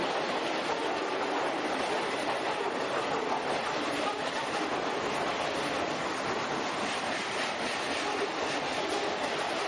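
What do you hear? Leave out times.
Freight train of EWS bogie coal hopper wagons rolling past, the wheels clattering in a steady clickety-clack.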